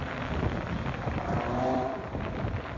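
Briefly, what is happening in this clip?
Audi R8's V10 engine accelerating hard, its pitch climbing through each gear and dropping back at every upshift, in two runs broken by a cut.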